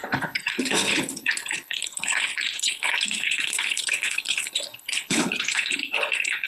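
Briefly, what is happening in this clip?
Battered chicken pieces deep-frying in hot oil.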